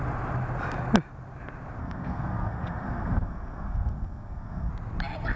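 Boys' voices and shouts outdoors over a rumbling, noisy background on the microphone, with one sharp, loud click about a second in.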